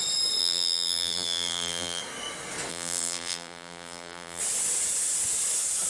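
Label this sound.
train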